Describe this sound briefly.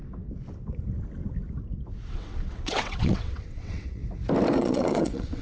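Wind on the microphone and water around a kayak hull.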